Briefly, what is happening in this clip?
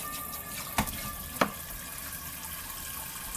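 A few knocks and clatters.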